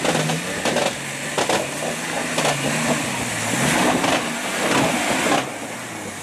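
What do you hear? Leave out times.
Range Rover engine revving up and dropping back again and again as the 4x4 claws up a rocky track under load, with sharp knocks and cracks from the tyres and underbody on the rocks.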